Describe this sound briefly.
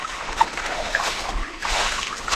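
Water trickling and splashing onto a wet concrete slab while hands slosh and rinse in aluminium basins and a wok, with many small splashes.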